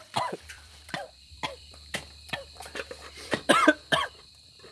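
Light clicks and taps on stacked stainless steel bowls as hands work over them, with a few short throaty vocal bursts near the start and again about three and a half to four seconds in. Crickets chirp steadily behind.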